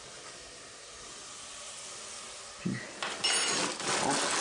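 Onions and carrots frying in oil in a pot, a soft steady sizzle. About three seconds in comes a knock, then louder hissing with a brief metallic clink.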